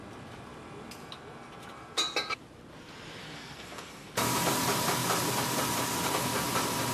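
Copper return bends clinking as they are fitted onto a boiler heat exchanger, with a brief metal clatter about two seconds in. Then, about four and a half seconds in, a gas brazing torch starts up suddenly and hisses steadily and loudly, with a steady tone running through the hiss.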